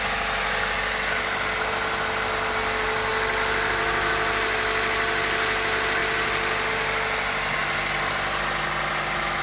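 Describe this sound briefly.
Toyota 1NZ-FE 1.5-litre inline-four engine idling steadily.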